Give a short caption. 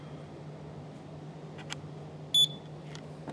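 Key-press beeps from a Honeywell/Ademco Vista alarm keypad: short, high single beeps in irregular clusters as code digits are entered, ending in a quick run of beeps.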